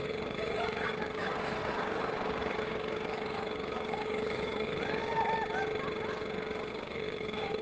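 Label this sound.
burp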